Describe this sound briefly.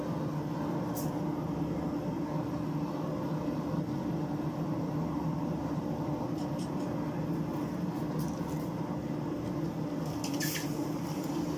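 Forge running: a steady rushing noise with a hum.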